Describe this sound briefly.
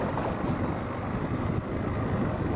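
Motorcycle running at low speed over a rough, stony dirt road, heard from the rider's seat: a steady engine and tyre rumble.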